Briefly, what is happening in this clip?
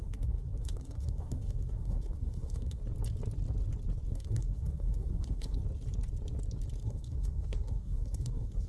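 Small fire of crumpled paper burning, with irregular sharp crackles over a low steady rumble.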